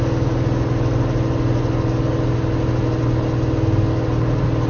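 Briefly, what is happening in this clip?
Onboard engine sound of a Seven-style race car at speed on track, its note climbing slowly through a long full-throttle pull.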